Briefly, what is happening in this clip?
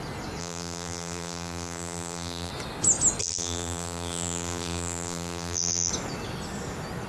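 Songbirds chirping.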